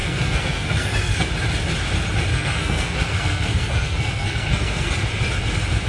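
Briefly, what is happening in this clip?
Indian Railways freight train of covered goods wagons rolling past at steady speed, with a continuous low rumble of wheels on the rails.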